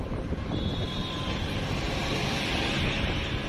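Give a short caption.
Wind rushing and buffeting the microphone at an open window of a moving bus, over the steady rumble of road and engine noise.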